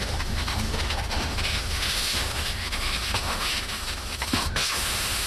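Steam rushing out of an aluminium pressure cooker's vent with its whistle weight removed, releasing the pressure after cooking. The loud hiss builds about one and a half seconds in and cuts off suddenly near the end, when a sheep bleats.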